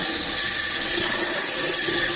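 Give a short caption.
Single-cylinder Stirling hot-air engine model running steadily, with a rapid mechanical clatter from its piston, linkage and flywheel.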